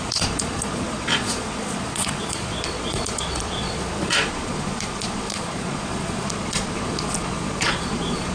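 Small plastic Lego pieces clicking as they are pressed together and handled: a scattering of sharp clicks, the loudest pair about half a second in.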